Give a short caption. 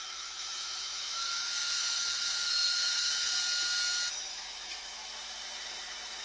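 Small Plessey aircraft DC squirrel-cage blower motor (rated 27.5 V, 11,200 RPM) running fast on 24 volts: a loud, steady high-pitched whine and rush of air, like a jet engine.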